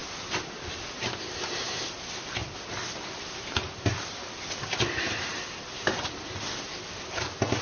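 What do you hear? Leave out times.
Hands kneading whole-wheat yeast dough on a floured wooden board: soft, irregular scuffs and pats as the dough is pressed and folded against the wood.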